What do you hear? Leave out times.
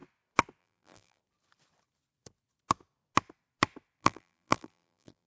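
Batoning: a wooden baton knocking on the spine of a fixed-blade bushcraft knife (Buck Selkirk), driving the blade through a thin stick laid on a stump.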